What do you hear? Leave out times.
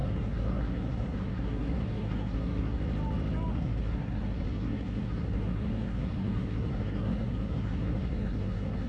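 Motorcycle engine coming off the throttle.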